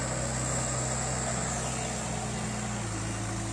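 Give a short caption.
Diesel engine of a Case backhoe loader working, its speed falling and rising as the loader digs and moves.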